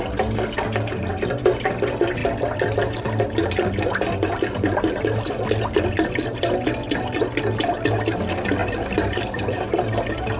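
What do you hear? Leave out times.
Chicken stock poured in a steady stream from a carton into a large stainless steel pot already part full of stock, splashing into the liquid.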